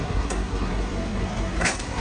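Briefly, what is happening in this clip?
Truck engine idling steadily with a low hum.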